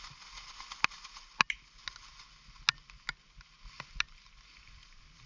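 Water splashing and sloshing, with sharp irregular splashes or clicks every half second to a second over a steady hiss.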